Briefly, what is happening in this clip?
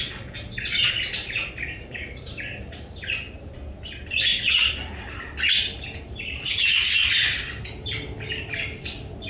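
A flock of budgerigars chirping and chattering in many short, irregular calls.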